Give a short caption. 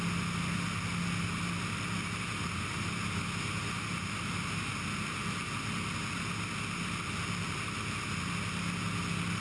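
Remos light sport aircraft's engine and propeller running steadily in cruise flight, a constant hum heard from outside the cabin with steady airflow hiss over the microphone.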